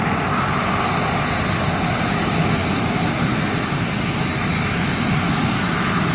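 Turbofan engines of a KLM Cityhopper Embraer E-Jet running steadily, a continuous rushing noise with a faint steady high whine.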